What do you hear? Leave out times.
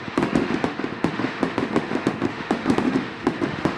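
Fireworks display at full barrage: a dense, continuous run of shell bursts, bangs and crackling.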